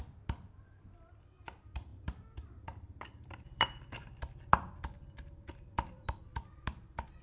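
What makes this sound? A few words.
knife chopping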